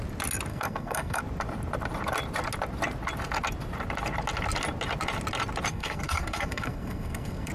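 Irregular metallic clinking and jingling as a plane table is screwed onto an aluminium surveying tripod from underneath, the small chain on the tripod head rattling as the screw is turned.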